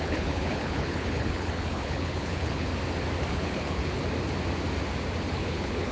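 Steady, even rushing noise of a competition pool during a race, with swimmers' backstroke and arms splashing through the water.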